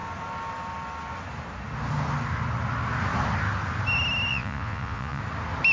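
A traffic police officer's whistle blown twice, two short steady blasts about two seconds apart, the second louder, over the steady noise of passing city traffic.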